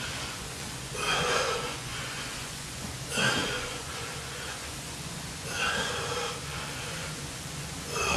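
A man's heavy breathing from exertion: four faint breaths about two seconds apart, over a low steady hum.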